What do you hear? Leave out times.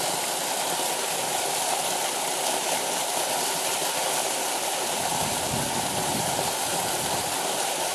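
Small waterfall spilling into a shallow pool: a steady rush and splash of falling water.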